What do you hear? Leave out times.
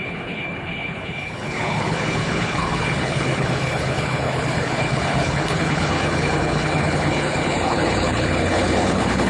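EMD diesel road-switcher locomotive running, with a steady high-pitched whine over the engine.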